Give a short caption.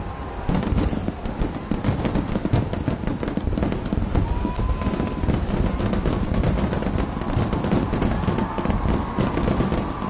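Kerala temple-festival fireworks (vedikettu): a dense, rapid barrage of firecracker and shell bangs running together into one continuous crackling roll.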